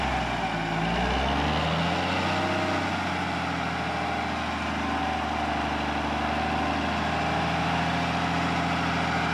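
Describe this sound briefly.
The diesel engine of a 1986 Peterbilt 310 front-load garbage truck.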